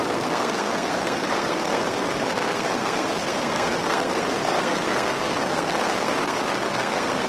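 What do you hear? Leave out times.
Steady wind rush and road noise from a Yamaha XT1200Z Super Ténéré motorcycle cruising at speed, picked up by an on-board camera, with no clear engine note standing out.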